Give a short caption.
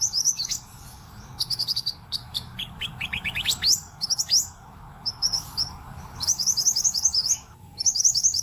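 Sepah hutan minivet calling.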